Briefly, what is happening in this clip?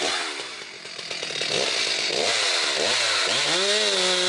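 Stihl MS 361 two-stroke chainsaw cutting through a log, its engine note sagging and recovering again and again under load.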